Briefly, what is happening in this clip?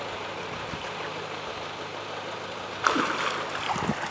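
Steady outdoor background noise with a low steady hum and faint distant voices.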